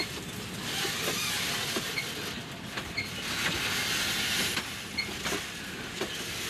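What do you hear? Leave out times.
Long freight train of boxcars and covered hopper cars rolling past close by: a steady rumble of wheels on rail, with frequent clicks as wheels cross rail joints and brief high wheel squeals here and there.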